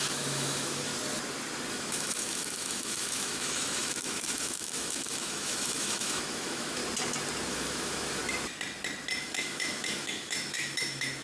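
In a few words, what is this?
blacksmith forging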